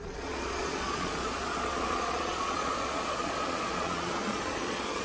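Handheld hair dryer switched on and blowing air onto hair. It builds up within the first half second, then runs as a steady rush of air with a faint whine in it.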